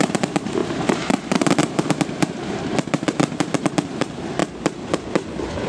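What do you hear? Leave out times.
Aerial fireworks display: shells bursting overhead in a dense, unbroken run of quick sharp reports that overlap one another.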